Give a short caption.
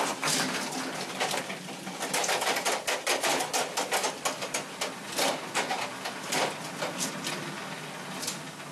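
Plastic K'Nex fruit machine mechanism clicking and rattling as the handle is pulled and the reels spin and stop one by one.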